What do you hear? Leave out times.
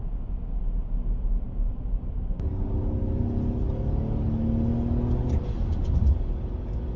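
Car driving at road speed, heard from inside the cabin: steady low road rumble.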